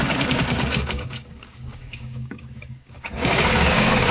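Free-motion quilting machine stitching fast along a ruler, the needle running in rapid even strokes in two runs with a short pause between, the second run louder.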